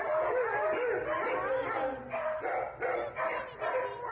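Several kennelled shelter dogs barking and howling at once, overlapping calls that thin out into separate barks in the second half.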